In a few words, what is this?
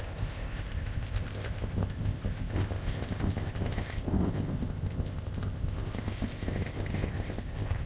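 mountain bike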